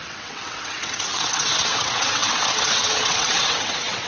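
N-gauge model train of the KiHa 81/82 series running past on its track, a rattling clatter of wheels, motor and running gear that swells about a second in and fades near the end.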